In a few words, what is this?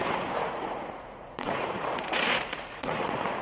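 firework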